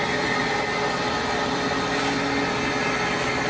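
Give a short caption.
Steady drone of running kitchen equipment: an even noise with a constant high whine and a lower hum, unchanging throughout.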